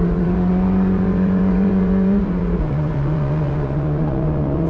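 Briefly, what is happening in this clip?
Mazda MX-5 Eunos four-cylinder engine heard from the cockpit under hard track driving.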